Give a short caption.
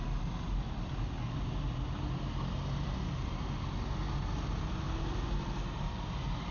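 City street traffic: a steady rumble of car and motorcycle engines, broken by a few short horn toots.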